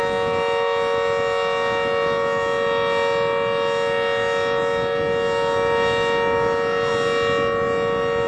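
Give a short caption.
Emergency Alert System-style alarm tone: a steady chord of several pitches held unbroken, without rising or falling.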